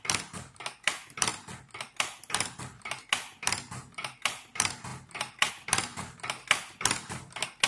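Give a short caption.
Strapping wire buckle machine running.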